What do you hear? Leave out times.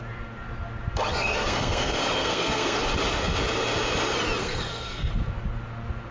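Electric hand mixer's motor switched on.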